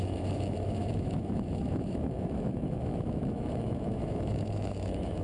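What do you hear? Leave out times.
A 2009 Polaris Ranger 700 EFI's twin-cylinder engine running while under way. Its pitch rises and falls several times as the vehicle speeds up and slows, over a constant loud rushing noise.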